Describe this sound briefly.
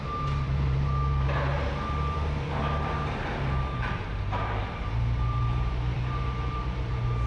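A reversing-alarm beep repeating evenly over the rumble of heavy diesel machinery whose engine note rises and falls.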